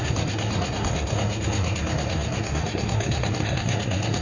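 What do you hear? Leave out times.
Fishing boat's engine running steadily, with an even low hum that does not change.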